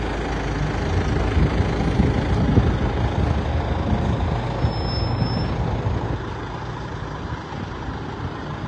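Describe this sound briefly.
Slow street traffic passing close by.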